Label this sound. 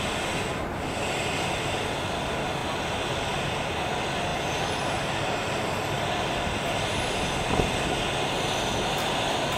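city ambience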